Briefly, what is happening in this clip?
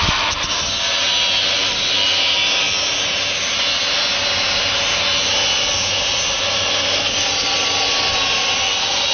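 Angle grinder with a sanding disc grinding down the freshly cut edge of a heavy-gauge steel hopper skirt, a steady, loud grinding hiss of disc on steel while it smooths the cut.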